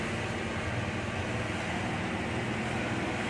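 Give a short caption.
Bus engine running steadily with road noise, heard from inside the driver's cab while under way.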